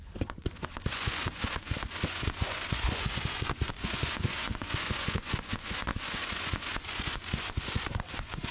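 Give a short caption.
Fireworks going off in a dense, continuous barrage of sharp crackling reports.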